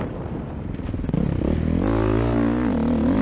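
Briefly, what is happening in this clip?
Dirt bike engine heard from the bike's own camera while racing a motocross track, revving up hard and backing off again and again through the corners and straights.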